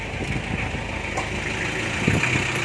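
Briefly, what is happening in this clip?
Vehicle engine idling steadily.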